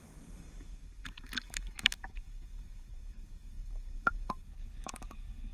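Muffled underwater sound as a released largemouth bass swims off beside the camera: a steady low rumble with scattered sharp clicks and knocks. A faint steady whine comes in about four and a half seconds in.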